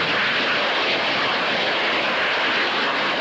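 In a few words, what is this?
jet aircraft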